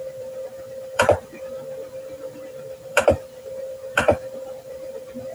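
Three faint computer mouse clicks, about half a second in, about two and a half seconds in and a second after that, each a quick pair of ticks, over a faint steady hum.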